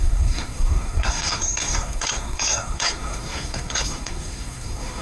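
Steel blade of a small folding camping shovel digging into fire-pit ash and clinking against buried broken glass and debris: a quick run of sharp clinks between about one and three seconds in, a couple more near four seconds, then softer scraping.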